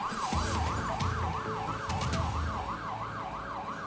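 Emergency-vehicle siren in a fast yelp, its pitch sweeping up and down about three times a second, over a low engine rumble.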